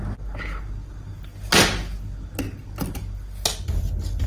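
Sharp knocks and clicks of hard parts being handled during work on a diecast model car: one loud knock about two seconds in, then three lighter clicks.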